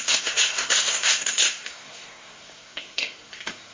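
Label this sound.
spice shaker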